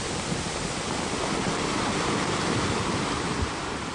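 Sea waves washing, with a low wind rumble, slowly fading out.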